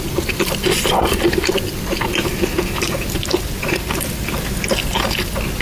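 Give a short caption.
Close-up chewing of a man eating rice by hand, with many small clicks and crunches.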